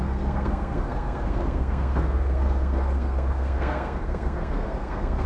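Namboku Line subway train running, a steady loud low rumble with rattling noise over it.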